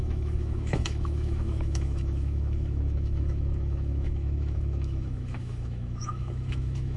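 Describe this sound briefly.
Toyota FJ Cruiser's V6 engine running as it drives along a rough forest dirt track, heard from inside the cab as a steady low rumble that rises and falls a little.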